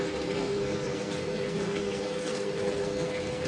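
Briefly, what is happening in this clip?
Synix 7 kg front-loading washing machine draining rinse water: the drain pump hums while water pours from the drain hose and splashes into a plastic bucket.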